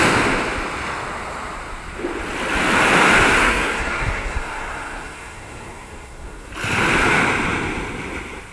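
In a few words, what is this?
sea waves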